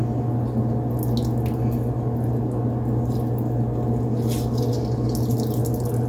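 A hand squeezing and working wet bread dough in a glass bowl, with faint, scattered sticky squelches, over a steady low hum.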